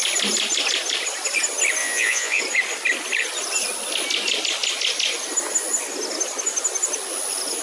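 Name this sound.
chirping animals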